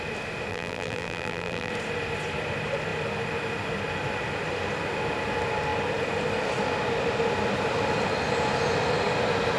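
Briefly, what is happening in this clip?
Romanian CFR electric locomotive of the class 40/41/45 family hauling a passenger train past, its running noise steady with a few held tones over a rumble. It grows louder as it approaches.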